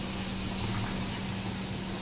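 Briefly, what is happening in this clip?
Hot oil in a frying pan sizzling faintly and steadily after deep-frying, with a few scattered small crackles and a low steady hum.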